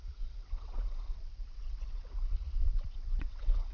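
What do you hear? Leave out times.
Wind rumbling on the microphone over river water lapping and splashing.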